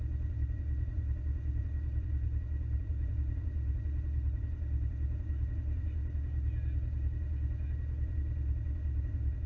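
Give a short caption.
A side-by-side UTV's engine heard from inside the cab, running as a loud low drone.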